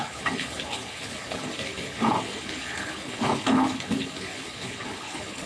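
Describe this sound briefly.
Sliced onions frying in mustard oil in a kadai, a steady sizzle with scattered crackles, as a wooden spatula stirs them.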